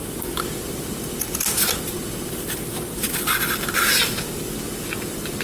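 Scissors cutting through thin coloured paper: a few faint, sharp snips between one and two seconds in, then softer rasping cuts around the four-second mark.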